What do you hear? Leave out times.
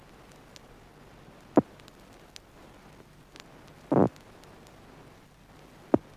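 Defensive electric discharges of an electric catfish (Malapterurus electricus), picked up as bioelectric signals and played back as sound. They come as irregular sharp clicks and pops, some in quick pairs, with two longer crackling bursts, over a steady hiss.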